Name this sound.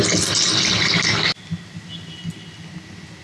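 frying oil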